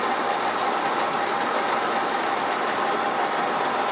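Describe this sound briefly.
Metal lathe running steadily while a tangential tool holder plunges about a millimetre into the turning metal workpiece. The result is a constant mechanical whir with a faint steady whine.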